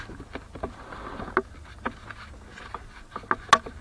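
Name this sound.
wood knock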